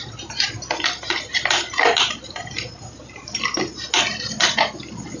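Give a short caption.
Plastic spoon stirring powder into water in a plastic bowl: irregular light clicks and scrapes of the spoon against the bowl as the mixture is worked to break up lumps.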